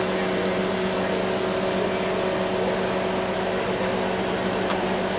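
Steady machine hum with a constant low tone, unchanging throughout, and a couple of faint clicks near the end.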